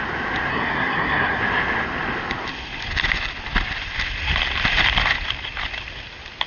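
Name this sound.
paraglider wing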